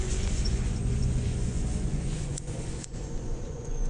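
Irisbus Crossway coach's engine and running noise heard from inside the passenger cabin, a steady low rumble whose note shifts about three seconds in, with two sharp clicks around the middle.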